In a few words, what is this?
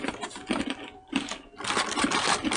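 snack packet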